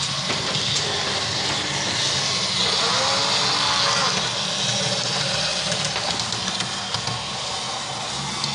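Model railway running on an H0m layout: a steady hum and hiss with scattered light clicks from about halfway through.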